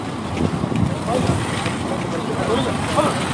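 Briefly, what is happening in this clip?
Wind buffeting the microphone, with people's voices and motorcycles going by underneath.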